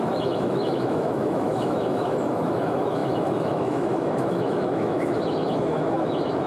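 Steady background din with faint bird-like chirps in short clusters that recur every second or so.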